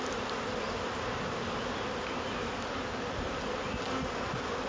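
A colony of honey bees in an opened wooden bee box buzzing with a steady hum.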